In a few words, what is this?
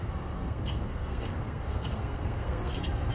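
bird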